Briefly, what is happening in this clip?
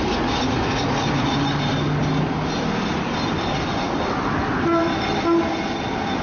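Tosaden streetcar running on its rails: a steady rumble of wheels and running gear.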